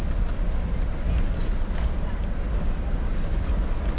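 Steady low rumble of an intercity coach, without a clear change or distinct event.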